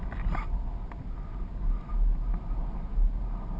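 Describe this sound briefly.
Wind rumbling on a GoPro microphone as a bicycle rolls along a paved path, with steady tyre and riding noise and a few sharp clicks.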